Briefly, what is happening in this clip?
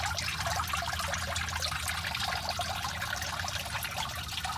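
Small backyard rock fountain.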